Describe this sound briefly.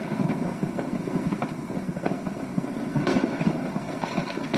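Fireworks going off: many sharp bangs and cracks at irregular intervals.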